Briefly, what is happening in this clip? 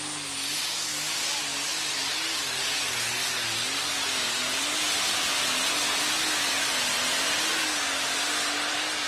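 Super Stock pulling tractor's turbocharged diesel engine at full power, hauling the weight-transfer sled, with a high turbo whistle over the engine.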